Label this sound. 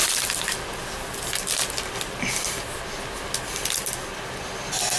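wrapper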